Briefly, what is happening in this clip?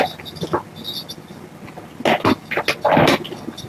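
Kittens playing among their toys.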